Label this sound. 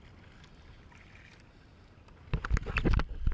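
kayak paddle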